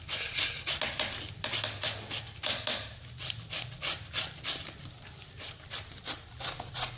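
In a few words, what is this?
kitchen knife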